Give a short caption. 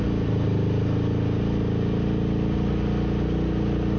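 Yamaha YZ426F dirt bike's 426cc four-stroke single-cylinder engine running at a steady, fairly constant speed.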